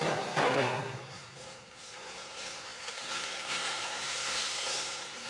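Large flip-chart paper sheets being handled and flipped over the top of the easel: a loud rustle and flap about half a second in, then a longer spell of paper rustling in the second half.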